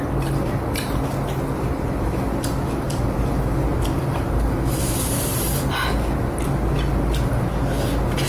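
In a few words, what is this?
chewing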